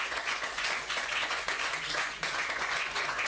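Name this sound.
applause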